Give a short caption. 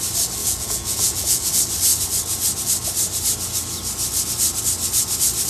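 Pigeon feed of pellets and cracked corn shaken in a round wire-mesh sieve, the grains rasping and rattling over the mesh in quick rhythmic strokes as the dust is sifted out.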